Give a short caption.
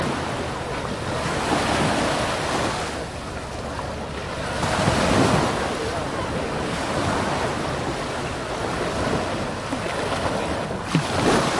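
Sea waves breaking and washing up a sandy beach.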